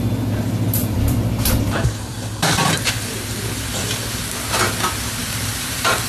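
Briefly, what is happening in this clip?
A glass pot lid clatters against a metal pan as it is handled and lifted off: a few sharp clanks.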